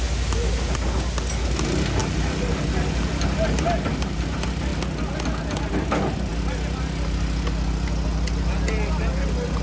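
Excavator's diesel engine running steadily at a low hum as its bucket tips wet concrete into rebar formwork, with many voices chattering over it.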